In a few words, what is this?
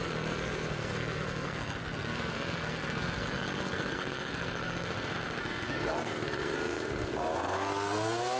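pole saw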